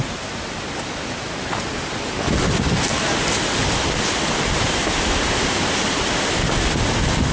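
Wind buffeting the microphone, with low rumbling gusts over a steady rushing hiss that gets louder about two and a half seconds in.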